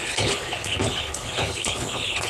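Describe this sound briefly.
Metal spoon stirring thick broken-wheat milk pudding in an aluminium kadai.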